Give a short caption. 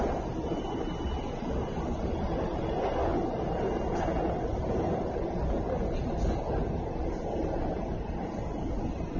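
Running noise of a Thunderbird limited express electric train at speed, heard inside the passenger car: a loud, steady rumble of wheels on rail.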